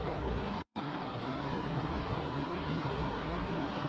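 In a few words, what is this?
background noise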